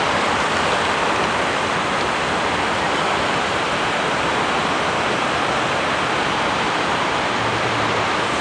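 Steady, unbroken rush of water spilling over a lake's outflow.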